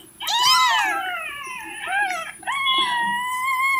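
Newborn kittens, eyes not yet open, mewing in several high-pitched cries. There is a falling cry near the start and a brief one midway, then a long cry held steady near the end. These are the distress cries of kittens left without their mother.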